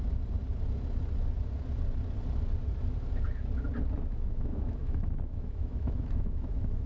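Ercoupe light aircraft's air-cooled four-cylinder engine and propeller running at low power while rolling on the runway, a steady low rumble heard from inside the cockpit.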